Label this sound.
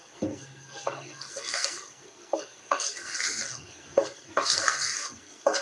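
spoon stirring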